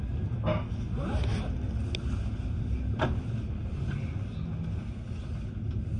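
Steady low rumble of a moving passenger train heard from inside the carriage, with a few short sharp clicks from the running gear.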